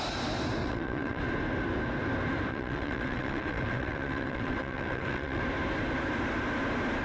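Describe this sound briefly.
F-35A's F135 turbofan running at ground idle.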